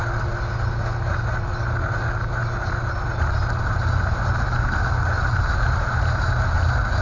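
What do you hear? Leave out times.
Steady drone of a semi-truck's diesel engine and road rumble heard from inside the cab at highway speed.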